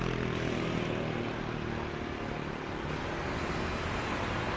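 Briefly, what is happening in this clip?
Road traffic on a city street: cars driving past in a steady hum, swelling a few times as vehicles go by.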